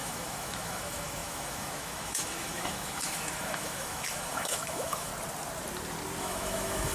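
Small sharp water plops at a still surface among reeds, three clear ones near the middle, over a low steady background. A faint hum comes in near the end.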